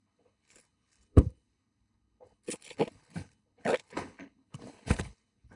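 Handling noise of a phone being picked up and moved about: a single sharp knock about one and a half seconds in, then rubbing and a few dull bumps.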